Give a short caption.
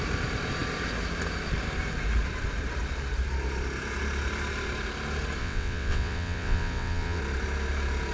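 Rental kart engine running through a lap.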